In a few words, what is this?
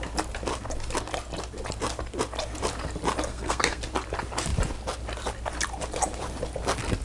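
eating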